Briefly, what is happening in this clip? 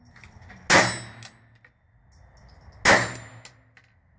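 Ruger LCP II .22 LR pistol firing about fourteen single shots at an uneven pace.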